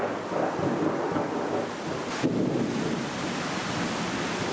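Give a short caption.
Heavy rain pouring steadily through a thunderstorm.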